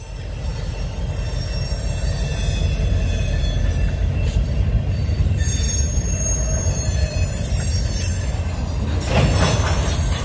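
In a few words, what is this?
freight train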